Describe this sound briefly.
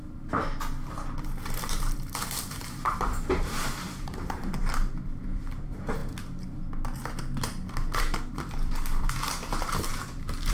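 Hockey card packs being torn open and the cards handled: foil wrappers crinkling and tearing, with cards rustling and tapping in a run of short, irregular clicks.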